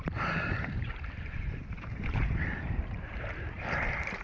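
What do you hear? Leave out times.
Surf whitewater churning and splashing around a surfer and his board, right at a water-level camera, with wind buffeting the microphone. The sound drops away briefly a few times as the camera dips under the water.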